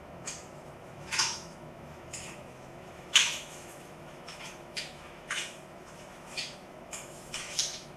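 A paper one-dollar bill being bitten and chewed: a dozen or so short, crisp paper crackles at uneven intervals, the sharpest about three and a half seconds in.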